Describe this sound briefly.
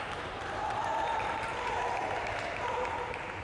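Spectators' indistinct voices and clapping between table tennis points, with a few light clicks.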